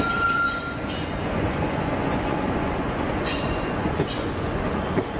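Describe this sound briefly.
Indian Railways express passenger coaches rolling slowly past as the train departs, their wheels squealing in a high steady tone that comes and goes in long stretches. Sharp knocks sound now and then as wheels cross the rail joints and points.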